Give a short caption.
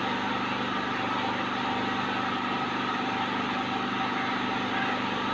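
A steady mechanical hum, several even tones over a constant hiss, unchanging throughout.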